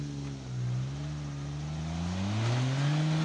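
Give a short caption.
Lifted Suzuki Jimny's engine labouring under load up a steep dirt climb.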